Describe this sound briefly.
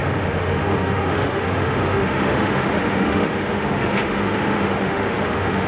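Komatsu hydraulic excavator's diesel engine running steadily under load as the machine digs, with a few knocks from the working arm and bucket.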